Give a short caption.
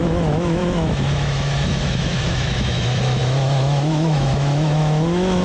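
BMW K100 1000cc inline-four engine of a trophy kart worked hard on a lap, its note rising and falling with the throttle, heard from on board.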